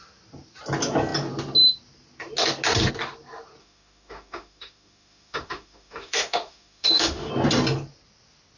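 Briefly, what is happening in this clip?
Irregular clicks, knocks and short rattles of hands working a badminton racket stringing machine and its tools.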